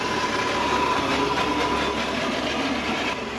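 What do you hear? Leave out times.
E-rickshaw rear drive.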